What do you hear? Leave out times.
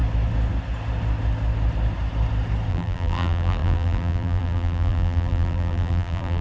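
Skid steer loader's diesel engine running steadily at a low, even pitch while it moves a railroad wheel truck along the rails, with a few brief sharp noises over it.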